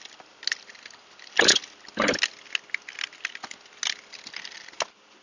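Small screwdriver backing out the screws that hold the cord gasket in a Plantronics GameCom 780 headset's plastic earcup: scattered light clicks and handling taps, with two louder knocks about one and a half seconds in.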